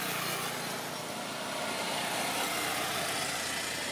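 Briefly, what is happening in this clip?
Road traffic passing.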